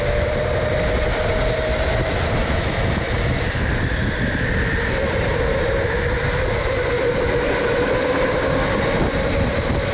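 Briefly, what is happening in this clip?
Electric go-kart's motor whining, its pitch rising and falling as the kart speeds up and slows through the corners, over a steady low rumble of tyres and chassis, heard from on board the kart.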